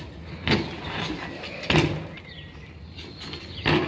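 BMX bike landing hard on pavement: three sharp, clattering thuds one to two seconds apart. Birds chirp faintly in the background.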